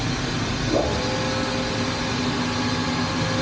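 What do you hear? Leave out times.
Matsuura five-axis CNC vertical machining center running, heard from inside its enclosure on the trunnion table: a steady machine hum with whining tones from the axis drives.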